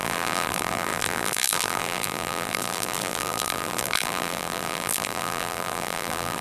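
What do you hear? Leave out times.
Loppers cutting through dry cane and brush, each cut giving a sharp snap or crack, several times and irregularly.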